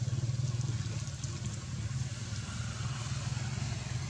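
An engine running steadily at low speed: a low, even hum that eases off slightly partway through.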